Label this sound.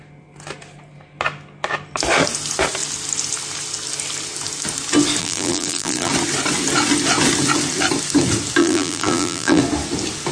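knife chopping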